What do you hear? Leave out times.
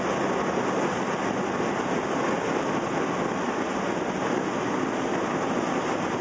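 Running puffed-snack extrusion production line: a steady, even rushing hiss of machinery noise with no clear rhythm or tone.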